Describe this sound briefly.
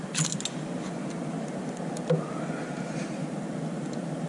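Cordless drill-driver driving screws through metal strap brackets into a plywood form.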